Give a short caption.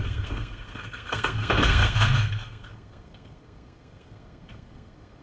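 A small computer desk with its monitor and gear toppling over and crashing to the floor.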